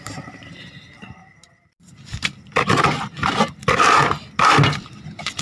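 Maize cobs and firewood sticks being shifted about in a shallow metal pan of glowing embers: scraping and crunching that starts about two seconds in, with two louder rasping bursts near the middle.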